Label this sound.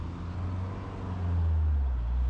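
traffic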